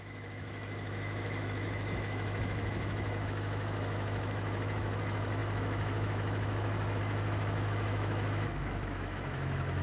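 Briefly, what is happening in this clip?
1942 Silver King tractor's engine running steadily as the tractor is driven.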